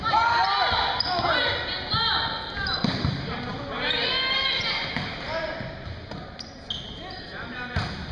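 Volleyball rally in an echoing gymnasium: players' voices calling out over the play, and the ball struck a few times with sharp slaps.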